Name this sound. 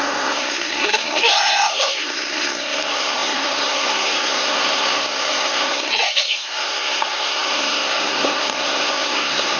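chainsaw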